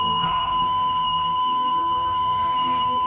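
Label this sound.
heart monitor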